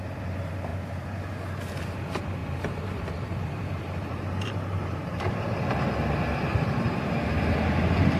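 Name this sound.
wind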